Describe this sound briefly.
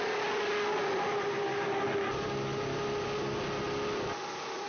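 Turbocharged 20B three-rotor rotary engine of a drag-racing car running loudly.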